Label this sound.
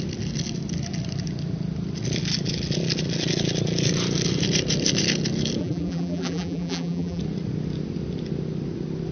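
food packaging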